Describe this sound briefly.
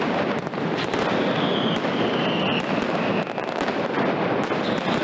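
Mascletà firecracker barrage: a dense, unbroken run of bangs.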